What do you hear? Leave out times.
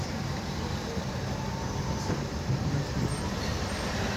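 Steady engine and road noise heard from inside a moving car.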